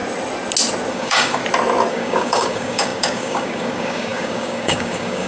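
Scattered sharp clicks and scratchy rustles as a cat noses into a wicker basket, two of them louder, over a faint steady hiss. A single sharp knock about four and a half seconds in.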